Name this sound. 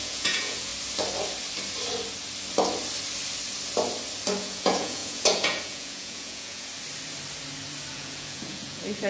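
frying pan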